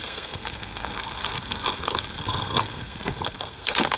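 Boiling water poured from a Jetboil Flash cooking cup into a foil freeze-dried meal pouch, the pouch faintly crinkling and rustling. About four seconds in, a short clatter as the cup is set back down on its burner.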